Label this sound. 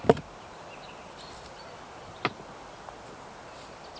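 spade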